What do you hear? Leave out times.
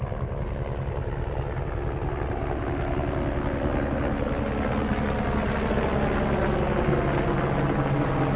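Helicopter flying low overhead, its rotor and engine running steadily.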